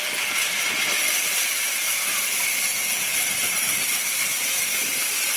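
Sawmill band saw blade cutting lengthwise through a large log: a steady high-pitched hiss with a thin whine running over it.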